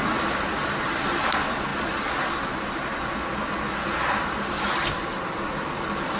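Steady road and engine noise of a car driving, picked up by a dash camera inside the cabin, with one sharp click about a second in.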